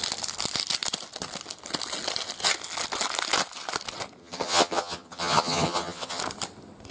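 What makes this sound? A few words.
card pack wrapper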